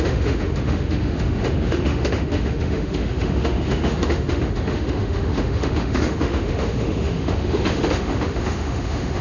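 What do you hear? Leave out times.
New York City subway train running past.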